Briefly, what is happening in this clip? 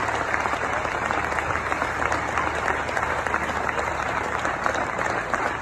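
Audience applauding.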